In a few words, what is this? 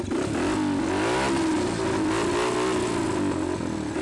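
vehicle engine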